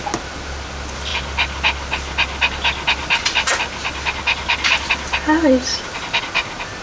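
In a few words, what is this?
dog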